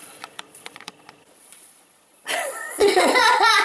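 A few faint clicks, then a short gap, then a boy laughing loudly from about three seconds in.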